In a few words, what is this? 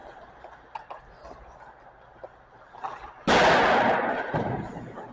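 hockey puck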